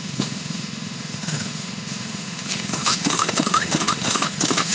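Cast-iron hand pump clanking as its handle is worked, in irregular metal knocks that start about three seconds in and grow louder, over a low steady hum.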